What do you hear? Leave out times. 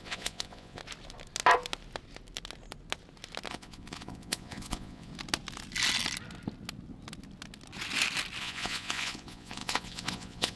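Wood fire crackling with irregular sharp pops.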